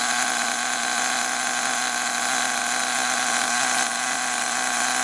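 Small nitro RC engine of an HPI Savage XL 5.9 idling steadily on its stand during a break-in tank: an even, unchanging buzzing hum.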